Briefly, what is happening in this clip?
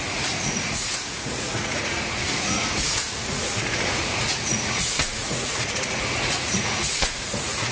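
Six-cavity fully electric PET blow moulding machine running in production.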